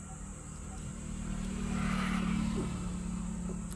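A road vehicle passing close by, heard from inside a parked car: its sound swells to its loudest a little past halfway, then fades, over a steady low hum.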